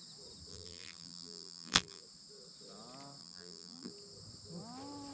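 A golf iron striking the ball once, a sharp crack about two seconds in, hitting an approach shot to the green. Under it a steady high chorus of crickets.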